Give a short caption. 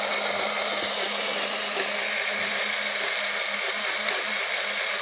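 Portable rechargeable cup blender's small motor running steadily, a whir with a low hum.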